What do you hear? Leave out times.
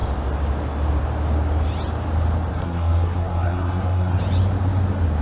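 Low engine rumble of a distant heavy vehicle, growing steadily louder.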